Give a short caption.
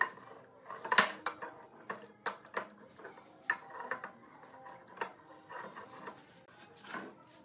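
Wooden boards knocking and clattering as they are set down and shifted against one another on a workbench: a dozen or so sharp knocks at irregular intervals.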